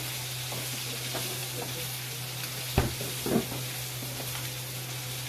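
Pork pieces with garlic and onion sizzling in a stainless wok on a gas burner as a spatula stirs and scrapes them, with two louder knocks of the spatula against the pan about halfway through. A steady low hum runs underneath.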